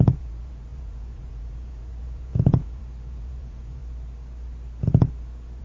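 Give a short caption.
Horror film soundtrack.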